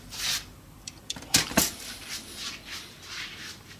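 Handling noise from a steel tape measure worked against a speaker cabinet: short rustles and scrapes, with two sharp clacks about one and a half seconds in.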